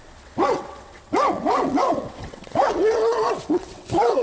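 Rhodesian Ridgebacks barking: a run of short rising-and-falling barks, with one longer drawn-out bark about halfway through.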